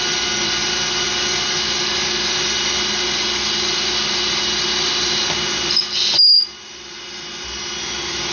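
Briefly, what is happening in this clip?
Metal lathe running steadily with a motor and gear whine while turning an aluminium part.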